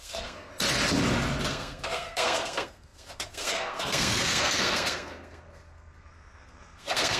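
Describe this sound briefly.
Scrap metal being handled and dropped.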